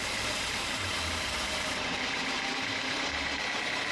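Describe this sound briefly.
Sawmill band saw running steadily, its blade ripping lengthwise through a thick timber plank, over the continuous drone of the machine's engine.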